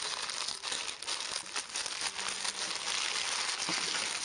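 Tissue paper crinkling and rustling as hands pull it open, a dense, continuous run of small crackles.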